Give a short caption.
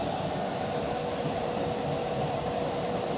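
Canister vacuum cleaner running steadily: a loud, even rush of air with a high motor whine over it.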